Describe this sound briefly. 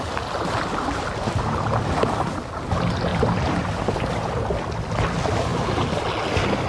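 Seawater washing against shoreline rocks, with wind buffeting the microphone: a steady, fairly loud rushing noise.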